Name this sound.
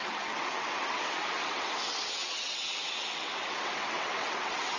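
go-kart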